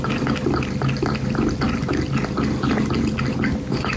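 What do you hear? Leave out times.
Cat eating from a stainless steel bowl.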